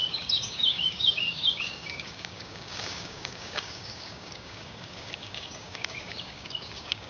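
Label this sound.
bird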